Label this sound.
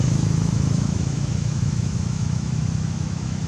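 engine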